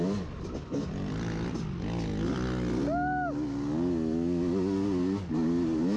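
Dirt bike engine being ridden, its pitch rising and falling with the throttle and gear changes. A short, higher-pitched note rises and falls a little after three seconds in.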